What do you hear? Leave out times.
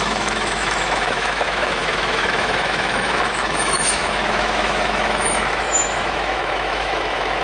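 Heavy lorry approaching and drawing up, its diesel engine growing steadily louder.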